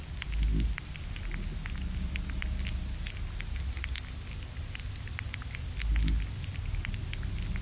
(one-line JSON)
{"title": "Llanchidian Salt Marsh", "description": "Hydrophone recording of a single stem plant growing in the water.", "latitude": "51.63", "longitude": "-4.21", "altitude": "5", "timezone": "Europe/Berlin"}